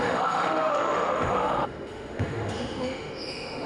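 Voices of players and spectators in a gymnasium, with a basketball bouncing on the hardwood floor. The voices are loudest for the first two seconds, then drop away.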